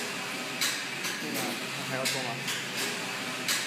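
Longxing computerized flat knitting machine running, its carriage sweeping back and forth across the needle beds with a steady mechanical whir and a sharp knock at each reversal about every second and a half. It is knitting waste yarn.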